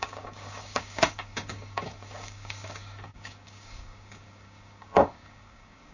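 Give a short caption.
Vacuum cleaner power cable being pulled through a cloth to wipe it clean.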